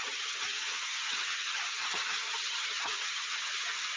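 Steady rushing hiss of water flowing through a rocky mountain creek, with scattered clicks and scrapes of footsteps on loose stones.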